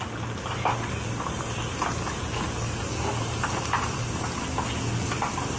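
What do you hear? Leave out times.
Breadcrumb-coated chicken strips deep-frying in hot oil: a steady sizzle with frequent small crackles and pops.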